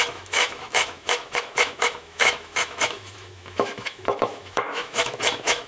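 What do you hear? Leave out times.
Kitchen knife on a wooden cutting board: scraping and irregular knocks.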